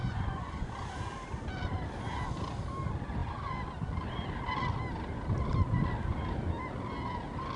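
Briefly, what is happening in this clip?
A flock of common cranes calling in flight, many overlapping trumpeting calls at once.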